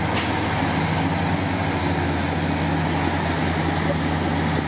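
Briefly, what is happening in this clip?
Heavy diesel engine of earthmoving machinery running steadily under load, its note shifting a couple of times.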